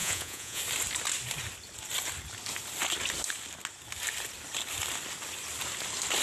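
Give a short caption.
Footsteps and bodies pushing through dense undergrowth, with leaves and twigs crackling and rustling constantly as someone hurries over rough, overgrown ground.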